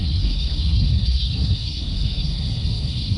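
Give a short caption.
Evening insect chorus.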